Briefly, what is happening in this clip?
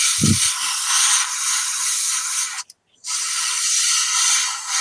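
Sanding stick rubbed along the plastic fuselage of a 1/72 scale model kit.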